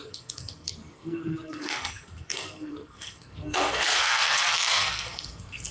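Close-up eating sounds: chewing with a few short, low hums. About three and a half seconds in there is a loud rasping rush of just over a second as a clear plastic snack jar is moved across the glass tabletop.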